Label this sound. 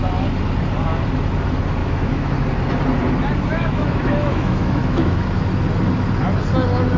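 forklift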